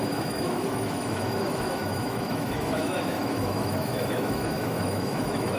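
Twin-screw snack extruder running: its motors and screws make a loud, steady mechanical noise with a thin high whine over it.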